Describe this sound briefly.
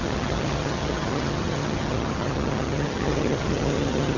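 Steady rushing of a mountain creek: an even hiss that holds level throughout, with a few brief ticks.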